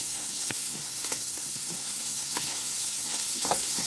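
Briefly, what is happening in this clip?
Chopped onion and garlic sizzling in hot oil in a frying pan.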